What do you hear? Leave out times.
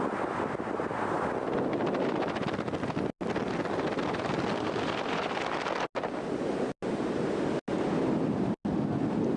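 Steady wind rushing over the microphone of a camera flown under a ram-air parachute canopy. It is broken several times by brief, sudden gaps of silence.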